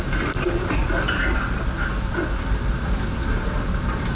Van Buren Trail, South Haven, Michigan, USA - Van Buren Trail Fence
Contact mic recording from fence along Van Buren Trail
23 July, ~15:00